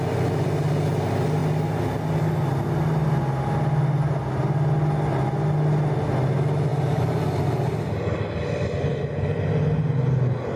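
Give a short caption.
Diamond Z 1260 tub grinder running under load while grinding cotton bales: a loud, steady drone from its diesel power unit with the rushing noise of the grinding mill.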